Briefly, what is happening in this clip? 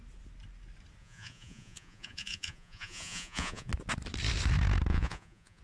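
Scattered sharp plastic clicks and taps as a hand handles a LEGO truck model and works its hinged cab door.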